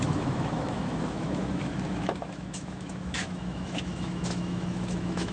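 Road traffic: a motor vehicle running close by, a steady noisy rumble with a low engine hum that settles in about a second in, and a few light clicks and taps over it.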